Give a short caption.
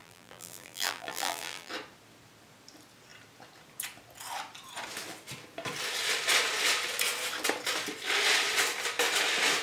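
An eating utensil scraping and clinking against a dish, in three longer stretches of scraping with short sharp clicks between them.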